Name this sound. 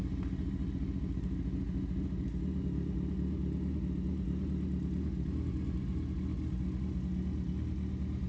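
motorcycle engine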